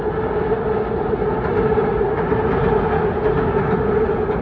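Freight train rolling along, heard from on top of one of its cars: a loud, steady rumble of wheels on rail with a steady hum running through it.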